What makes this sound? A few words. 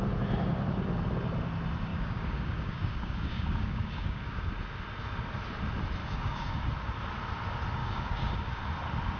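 wind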